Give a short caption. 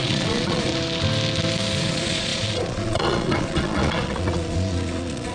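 A pot of rice boiling hard on an electric stove, with steady bubbling and hissing.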